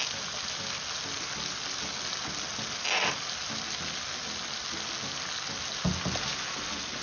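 Sliced bell peppers and onions sizzling steadily in sauce in a frying pan, with two short, louder bursts about three seconds apart. Near the end a wooden spoon stirs the pan.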